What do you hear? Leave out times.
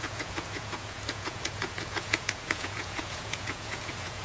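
Guinea pig chewing dry hay.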